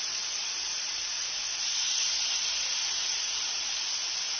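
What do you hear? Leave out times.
Chicken breast pieces in a yogurt and olive-oil marinade sizzling on a hot electric griddle.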